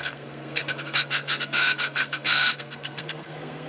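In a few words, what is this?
clicks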